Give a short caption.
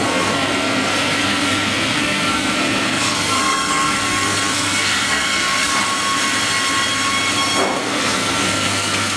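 StrojCAD D9 double-blade circular sawmill running: a steady high whine from the saw head with a continuous hiss, and a few sharp knocks as sawn boards move on the chain conveyor.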